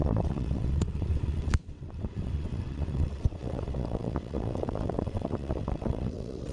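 Low, steady rumble of a train in motion, with wind buffeting the microphone and a few sharp clicks in the first half.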